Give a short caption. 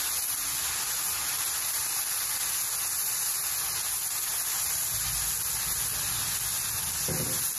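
Chicken searing in a cast iron skillet over a propane burner: a steady sizzle and hiss.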